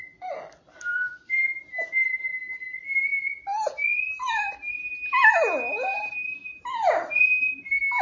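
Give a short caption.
A man whistles a tune of short notes while a small white dog howls along.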